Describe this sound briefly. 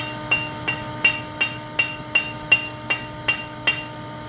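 Hand hammer striking red-hot 5160 high-carbon spring steel bar stock on an anvil.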